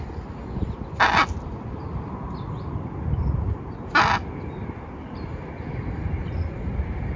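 Miligold macaw giving two short, harsh squawks, one about a second in and another about three seconds later.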